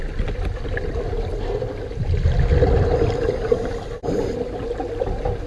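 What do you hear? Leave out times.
Underwater sound through a submerged camera.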